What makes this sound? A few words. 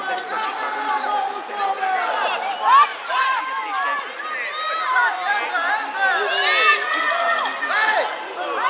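shouting voices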